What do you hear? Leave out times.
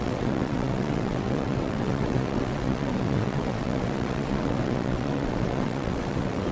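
Propeller wash of the ferry Queen of Oak Bay churning the water beside the hull as the ship manoeuvres at its berth: a steady rush of turbulent water, with wind buffeting the microphone.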